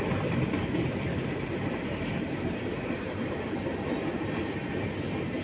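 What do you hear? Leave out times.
Freight cars rolling past close by: a steady rumble of wheels on rail.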